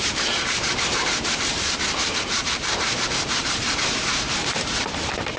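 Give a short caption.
Cloth rubbed briskly by hand over a waxed wooden root piece, buffing the wax to a shine, in quick scratchy strokes.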